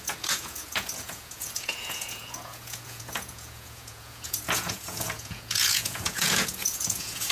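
Cardstock panels being handled and pressed into place by hand: scattered light taps, clicks and paper rustles, with a louder rustle and a sharp tap about five and a half to six and a half seconds in.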